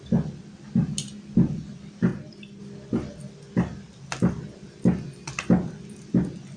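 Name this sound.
chewing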